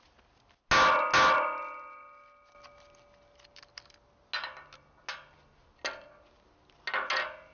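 Inertia bullet puller struck hard against a bench twice, each blow clanging with a ring that fades over about a second, to knock the bullet out of a .223 cartridge. Several lighter knocks follow in the second half.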